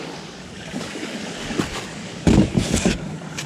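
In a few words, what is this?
surf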